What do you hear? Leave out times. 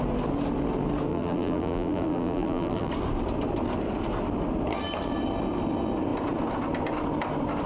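Historic tram running along street track, heard from inside the driver's cab: steady running noise with a low hum.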